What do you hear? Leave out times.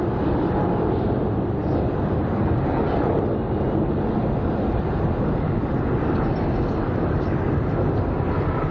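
Airbus A321 jet climbing out after takeoff, its twin engines at takeoff power: a loud, steady, deep rumbling noise.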